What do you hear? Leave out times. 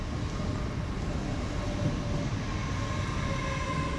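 Hitachi Azuma passenger train running along the platform: a continuous rumble of wheels on rails with a steady high whine in several tones.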